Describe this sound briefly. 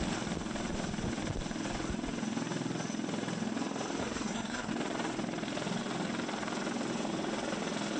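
Helicopter running steadily, a continuous rotor chop over engine noise.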